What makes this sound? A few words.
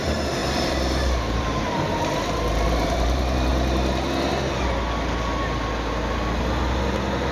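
wheel loader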